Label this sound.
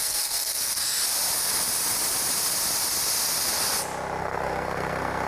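air compressor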